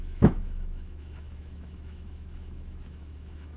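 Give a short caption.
Cloth rubbing over the finish of a Majestic 5A455 radio's wooden cabinet to wear down bubbled spots, with scattered knocks and clunks as the cabinet is handled and shifted.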